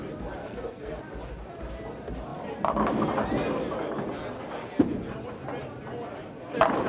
Lynnwood Bowl - Bowling Alley
Bowling truly is The Sport of Kings. Where else can you get such instant feedback and wild enthusiasm for every good shot? What other sport encourages participants to drink beer?
Major elements:
* Strikes, spares and the occasional gutterball
* Pin-setting machines
* Appreciative bowlers
* A cellphone